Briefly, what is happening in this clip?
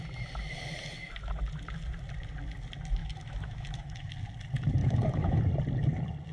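Scuba regulator breathing heard underwater through a camera housing.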